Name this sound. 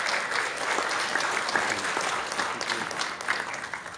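applause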